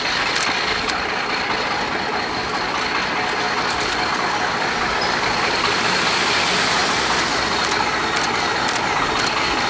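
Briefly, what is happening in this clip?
ALCO RS11 diesel locomotive running steadily as it hauls a short passenger train slowly across a steel truss bridge.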